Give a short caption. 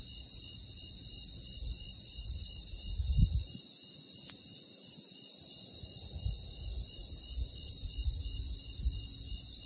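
Insect chorus, which the uploader calls cicadas: a steady, unbroken high-pitched drone with a fainter, finely pulsing trill beneath it. A low rumble runs underneath.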